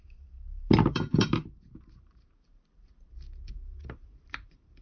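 A steel screwdriver clinking and knocking against a metal Bing 33 carburettor as its fuel filter is taken off: a cluster of loud clattering knocks about a second in, then light clicks and two sharper clicks near the end.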